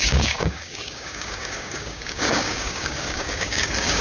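Plastic tool packaging being handled and crinkling, with two short knocks about half a second in.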